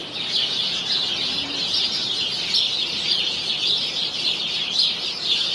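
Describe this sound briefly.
A flock of house sparrows chirping constantly, many birds calling over one another in a dense, unbroken chatter.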